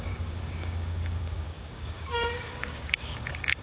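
A vehicle horn gives one short toot a little past halfway, over a steady low rumble, with a few light clicks near the end.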